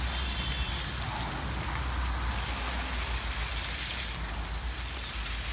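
Wind buffeting the microphone: a continuous low rumble with a rushing hiss over it.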